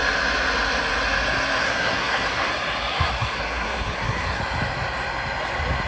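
Scale radio-controlled construction models working: a steady mechanical hum and whine, with low knocks and thumps from about three and a half seconds in as the RC excavator swings its boom and bucket.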